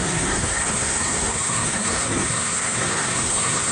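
Small lawn mower engine running steadily as a homemade outboard boat motor, turning the propeller.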